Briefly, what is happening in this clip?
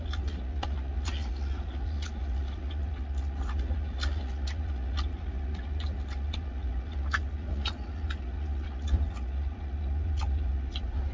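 A metal spoon clicking and scraping against a plastic food container, with chewing, over a steady low hum.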